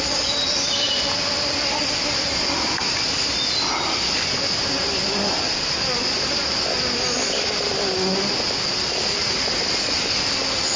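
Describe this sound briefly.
Steady high-pitched drone of forest insects.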